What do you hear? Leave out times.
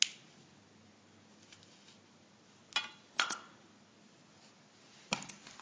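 Handling noise from a gloved hand moving nunchucks and other weapons.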